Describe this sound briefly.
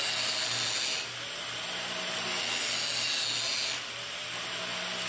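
A power tool deburring the inside of a freshly cut steel tube.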